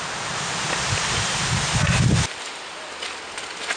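Outdoor rustling with a steady hiss and a few soft thumps about two seconds in, which cuts off abruptly about halfway through.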